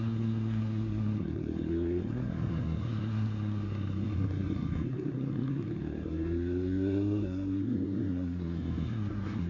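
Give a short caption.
MRF 160RC-Z pit bike's single-cylinder four-stroke engine pulling under way, the revs climbing and dropping again and again as it is shifted through the gears.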